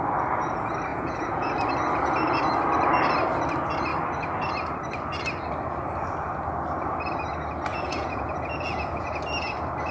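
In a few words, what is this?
animal calls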